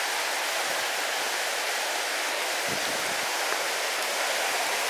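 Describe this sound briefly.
A shallow river rushing over rocks, a steady sound of running water that grows slowly louder.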